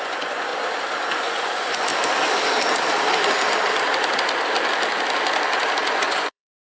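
Gauge 1 model freight train running past on garden track: a steady rolling rumble of wheels on rail with many small clicks over the rail joints. It grows louder about one and a half seconds in as the train draws near, then cuts off suddenly near the end.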